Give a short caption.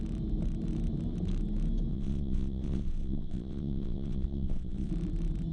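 Jeep TJ's engine running steadily under load as the Jeep climbs a rutted dirt trail, its pitch wavering slightly over a heavy low rumble.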